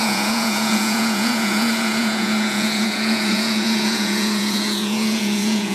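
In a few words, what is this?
diesel truck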